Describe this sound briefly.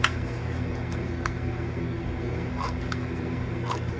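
A handful of light clicks and taps from hands handling a ceramic candle holder and the jute rope wrapped around it.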